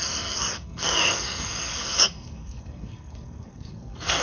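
Aerosol can of mass airflow sensor cleaner spraying onto a car's MAF sensor wires in short bursts of hiss: one cuts off just under a second in, a second lasts about a second, and a third starts near the end.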